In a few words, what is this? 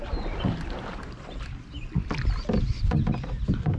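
canoe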